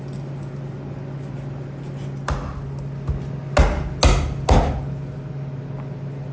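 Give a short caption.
Kitchen knife chopping hard through chicken on a cutting board.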